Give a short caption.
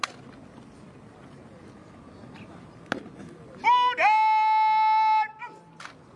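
A drill commander's shouted word of command.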